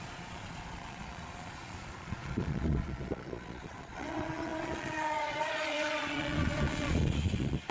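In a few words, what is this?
RC boat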